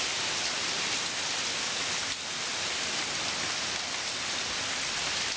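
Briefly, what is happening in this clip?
Heavy rain from a severe thunderstorm pouring steadily onto a paved driveway and yard, a dense, even hiss with no break.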